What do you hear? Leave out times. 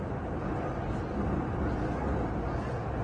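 Beijing Subway Line 10 train running underground between stations, heard from inside the car: a steady rumble of wheels and traction equipment.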